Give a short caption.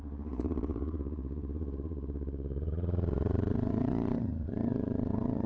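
Kawasaki Ninja 400's parallel-twin engine running as the bike pulls away and rides at low speed.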